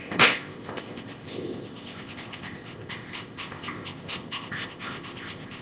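Small Maltese dog panting rapidly, about three breaths a second, with one short louder sound under half a second in.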